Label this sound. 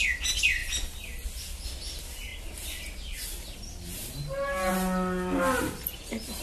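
birds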